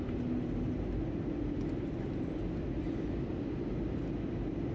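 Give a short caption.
Steady roar inside the cabin of an Airbus A320neo airliner in flight, heard from a window seat beside the engine: engine and airflow noise during the descent.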